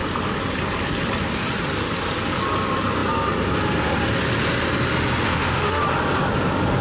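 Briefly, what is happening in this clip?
Steady low outdoor rumble, like distant traffic, with men's voices calling out a few times.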